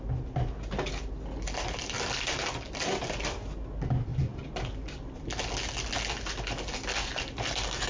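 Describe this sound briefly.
A Panini Prizm basketball card mega box being opened and its packs and cards handled: a quick run of clicks and taps as cards are flicked and squared into stacks, with bursts of crinkling plastic pack wrappers.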